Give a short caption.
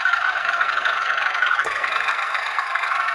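Class 37 diesel locomotive engine sound at half speed from a Loksound 5 DCC sound decoder, played through small model-railway speakers, thin with little bass.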